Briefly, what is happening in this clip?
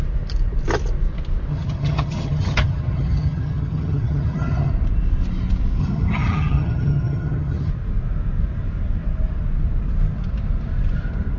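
Steady low engine and road rumble of a Mercedes-Benz S550 heard from inside the cabin in city traffic, with a few sharp clicks and knocks.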